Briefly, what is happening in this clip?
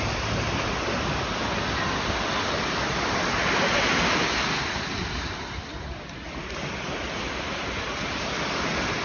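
Small waves breaking on a sandy beach.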